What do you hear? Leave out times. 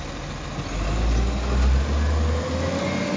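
Garbage truck's diesel engine running steadily.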